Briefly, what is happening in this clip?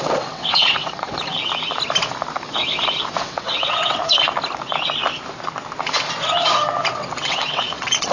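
A flock of budgerigars chirping and chattering continuously in many short, high calls. Wings flap and flutter now and then as birds jostle around a seed dish.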